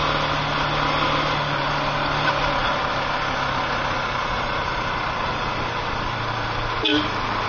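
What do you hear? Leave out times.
Small motorcycle engine running steadily while riding, with road noise.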